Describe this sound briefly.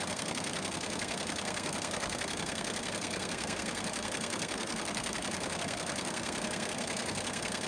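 Computerized embroidery machine stitching, a fast, dense needle clatter.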